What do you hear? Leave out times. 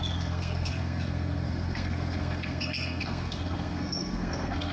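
A heavy engine runs steadily, its pitch shifting slightly now and then.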